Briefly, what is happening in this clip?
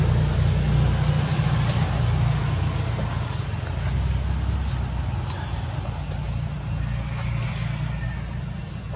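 Low, steady engine rumble of a motor vehicle running nearby.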